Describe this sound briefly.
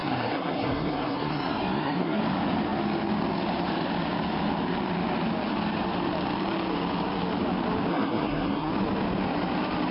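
Engines of a pack of stock cars racing around an oval track: many engines running at once, heard as one loud, steady din from the grandstand, with spectators' voices mixed in.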